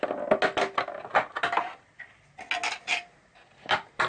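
Clinking and clattering of small hard objects being handled, dense for about two seconds, then a few scattered clicks.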